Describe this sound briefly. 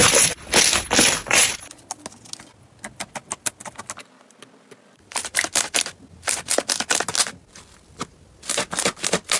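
Slime being pressed, poked and squeezed by hand: quick runs of sharp pops, crackles and sticky tearing as air bubbles in the slime burst.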